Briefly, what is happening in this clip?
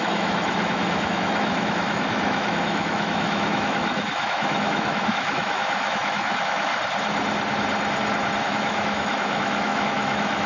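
Diesel engine of a Freightliner M2 114SD knuckleboom truck running steadily while its Fassi knuckleboom crane is operated, the boom folding in.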